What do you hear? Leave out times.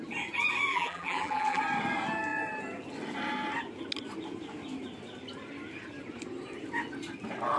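Farmyard fowl calling in a pen of Muscovy ducks and a domestic goose.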